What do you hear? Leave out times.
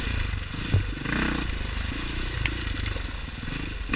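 Dirt bike engine revving up and down over and over as the bike rides a rocky, rooty trail, with clattering and scraping from the bike over rough ground and a few sharp knocks.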